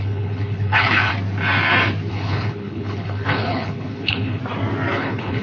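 Indoor shop room tone: a steady low hum with a few soft rustling bursts, and one short sharp clink about four seconds in.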